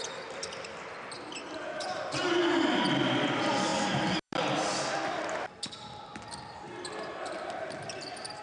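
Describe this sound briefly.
Basketball arena game sound: a ball bouncing on the hardwood under a noisy crowd in a large hall.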